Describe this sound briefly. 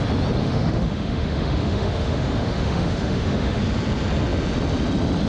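Paramotor engine and propeller running steadily in flight, heard from a chase camera trailing the pilot, under a heavy rush of wind noise on the microphone.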